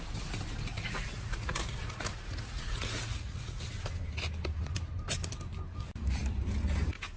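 Rustling and scraping of cut leafy branches being handled, with scattered sharp clicks over a steady low rumble.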